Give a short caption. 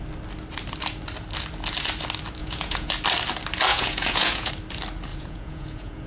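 Trading card packaging being torn open and crinkled, in several noisy bursts with a few light knocks between them.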